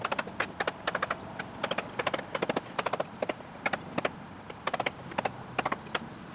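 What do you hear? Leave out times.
Mallet tapping a wooden stick to drive a vinyl Trim-A-Slab expansion-joint strip down into the gap between a house foundation and the paving.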